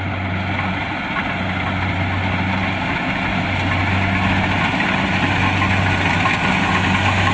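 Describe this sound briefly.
Kubota DC-70 Plus combine harvester's diesel engine and threshing machinery running steadily with a slow, regular throb.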